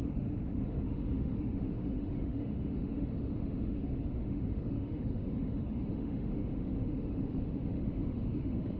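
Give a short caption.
Steady cabin rumble of an Airbus A320neo (A320-271N) on final approach, heard from a window seat beside its Pratt & Whitney PW1100G geared turbofan: deep engine and airflow noise holding an even level throughout, with no touchdown thump.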